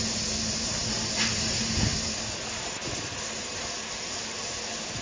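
Single Fairlie narrow-gauge steam locomotive hissing steadily as it tries to start a slate train. A low steady tone stops about one and a half seconds in, with a brief thump.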